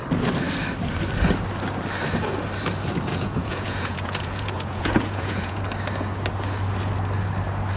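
Scattered knocks, clicks and scrapes of plastic kayak hulls, paddles and gear being handled and pushed into the water, over a steady low hum.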